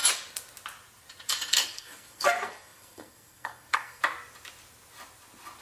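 Irregular clicks, knocks and rubbing from hand work with a Phillips screwdriver on a Craftsman snowblower's plastic handle panel as screws and steering cables are undone. The loudest knock comes about two seconds in.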